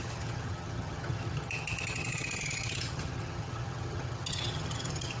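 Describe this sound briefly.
Handheld roller tape dispenser pressed and run across a planner page in three strokes, each a fast, fine ratcheting click of the tape reel turning.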